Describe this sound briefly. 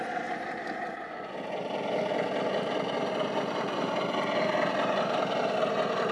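Radio-controlled MAZ-537 model truck's engine sound running and revving as the truck drives over gravel.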